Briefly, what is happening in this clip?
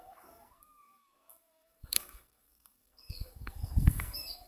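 Maritacas (small parrots) giving short calls that drop in pitch, in two bunches with quiet gaps between. Low rumbling noise comes and goes under the calls.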